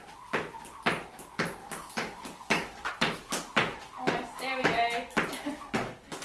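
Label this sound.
skipping rope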